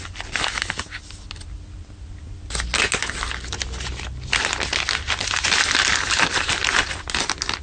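Thin plastic bag crinkling and tearing as it is pulled open by hand, in uneven bursts with a short lull about one and a half seconds in.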